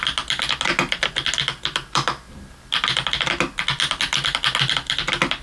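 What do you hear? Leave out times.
Typing on a KBDfans Tofu 65% aluminium keyboard with Everglide Dark Jade Black tactile switches lubed with Krytox 205g0, on an aluminium plate with GMK keycaps.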